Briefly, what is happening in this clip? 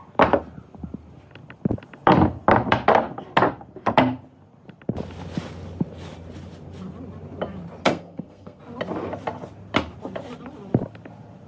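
Irregular knocks and taps of hand tools striking wood.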